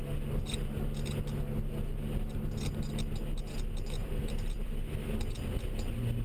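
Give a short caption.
Turbocharged BMW E36 M3's straight-six engine heard from inside the cabin: a steady drone with road and wind noise, its pitch stepping up or down a few times as the revs change.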